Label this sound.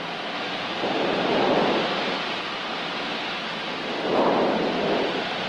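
light aircraft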